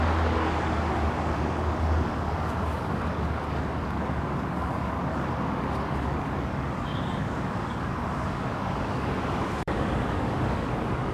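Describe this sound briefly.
Steady road-traffic noise from passing vehicles.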